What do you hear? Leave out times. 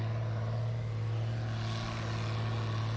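Diesel engine of a pulling tractor held at full revs as it hauls a brake sled down the pull track.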